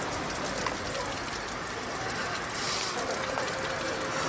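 Outdoor street ambience, a steady hiss with a few faint clicks. Near the end, a distant emergency-vehicle siren begins, its pitch sliding slowly down.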